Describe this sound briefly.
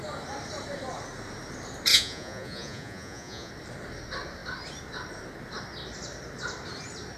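Many small birds chirping and twittering throughout.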